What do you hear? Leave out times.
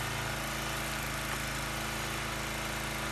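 Huskee gas log splitter's small engine running steadily while it drives the splitter working through firewood rounds.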